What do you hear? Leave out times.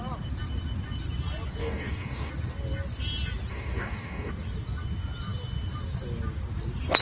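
A golf driver striking a ball off the tee.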